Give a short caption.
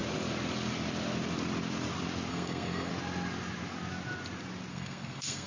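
Low, steady motor hum, like a distant engine, slowly fading out.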